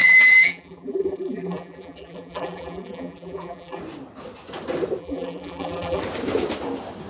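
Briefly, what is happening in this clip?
Homing pigeons cooing in a loft, a low rolling coo repeated over and over.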